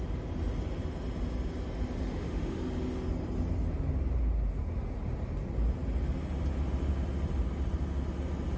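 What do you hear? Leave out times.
Isuzu Panther's diesel engine droning with tyre and road noise at steady highway speed, heard from inside the cabin. A deep, even low rumble dominates.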